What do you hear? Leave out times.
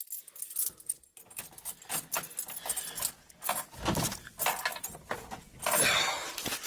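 A bunch of car keys jangling and clicking as they are handled and put into the ignition, with irregular rattles and knocks from movement in the seat.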